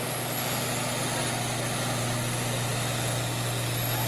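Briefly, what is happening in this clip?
A farm tractor's engine running hard under steady load as it drags a weight-transfer sled at a held, speed-limited pace.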